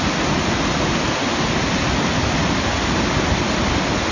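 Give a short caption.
Wide waterfall and its whitewater rapids rushing steadily over and between large boulders, a continuous even rush of water.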